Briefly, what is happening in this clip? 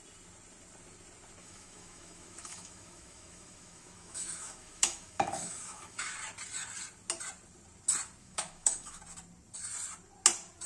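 A steel ladle stirring puréed spinach in a stainless steel kadhai, with a low sizzle from the pan.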